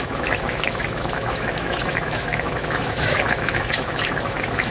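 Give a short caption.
Coconut-milk sauce simmering gently in an uncovered pot of chicken wings: faint soft bubbling, with a few light clicks.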